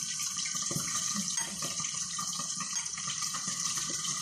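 Fish pieces frying in plenty of vegetable oil under a glass lid: a steady sizzling hiss. Two sharp clicks cut through it, about one and a half seconds in and again near three seconds.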